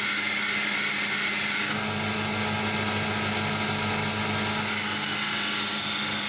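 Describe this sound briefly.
Belt grinder running with a steady hum while its sanding belt grinds a small steel part, the sound shifting as the metal is pressed on and lifted off. After a brief near-silent gap, a handheld Graphite rotary tool spins up and runs with a high whine that wavers and dips as its small abrasive wheel grinds the steel, throwing sparks.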